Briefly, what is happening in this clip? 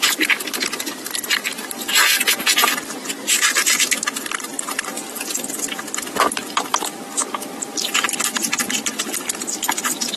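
Close-miked eating sounds: jjajangmyeon (black-bean noodles) picked up with wooden chopsticks and chewed.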